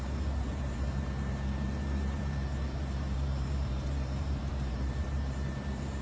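Steady low drone of an aircraft's engines and airflow heard inside the cockpit, several deep hums layered under an even rushing hiss, with a faint thin steady tone above.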